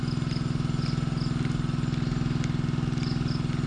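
A small engine idling steadily close by: an even low hum with a fast, regular pulse.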